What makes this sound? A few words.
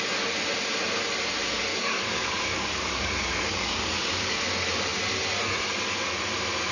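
hair dryer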